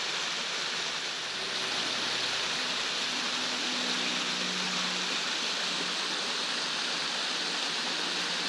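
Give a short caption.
Small stream spilling over a rock ledge into a pool: a steady rush of falling water.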